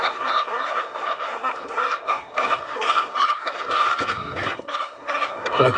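Many laying hens clucking and squawking at once, a dense, continuous chatter of overlapping calls.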